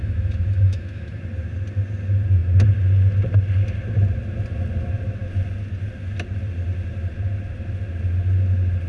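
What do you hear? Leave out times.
Car driving slowly through snow, heard from inside the cabin: a steady low engine and road rumble, with a few light knocks.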